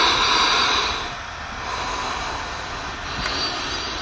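A man's soft, long breath drawn in through the nose, lasting a little over a second, then near silence.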